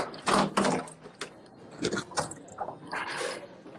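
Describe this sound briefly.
A series of knocks, clatters and rustling.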